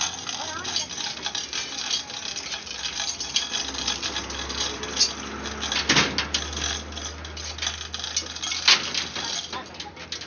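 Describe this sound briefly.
Lifting chains clinking and rattling against a steel truck axle housing as it is lowered into a cargo cart's metal bed.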